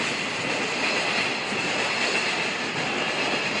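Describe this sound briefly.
Container freight train hauled by an ED76 electric locomotive rolling past and away: steady wheel-on-rail noise with a high squeal from the wheels.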